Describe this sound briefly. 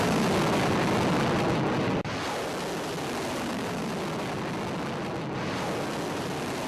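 Missile rocket motors firing at launch: a loud rushing roar that sweeps down in pitch as each missile climbs away. Several launches are cut together, so the roar changes abruptly at each cut.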